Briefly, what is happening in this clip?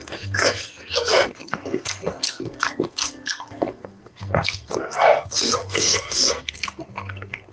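Close-miked chewing and crunching of mouthfuls of tuna kimchi stew, many short wet crunches and smacks in a row.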